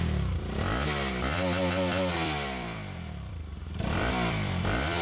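Bajaj Pulsar RS 200's single-cylinder engine revved in several throttle blips, its note climbing and sinking back each time. The side muffler is removed, so it sounds only through the short underbelly exhaust stub.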